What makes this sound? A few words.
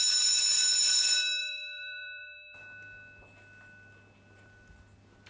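school bell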